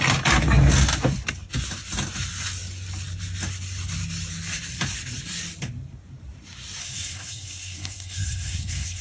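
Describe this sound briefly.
A kitchen cleaning cloth rubbing across a worktop, wiping up ink.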